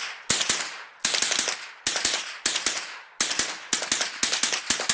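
High Standard AR-15 fitted with a CMMG .22 conversion kit, fired quickly in a magazine dump: about two shots a second, each ringing out briefly. The dry, dirty kit keeps cycling every round without a stoppage.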